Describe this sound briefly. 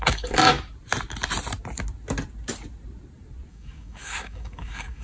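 Yu-Gi-Oh! booster pack wrappers being torn open and handled: bursts of crinkly tearing with sharp snaps, and quieter rustling between them.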